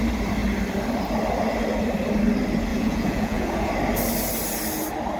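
A pair of class 158 Sprinter diesel multiple units passing through the station: a steady rumble of wheels and diesel engines with a low hum, and a high hiss lasting about a second about four seconds in.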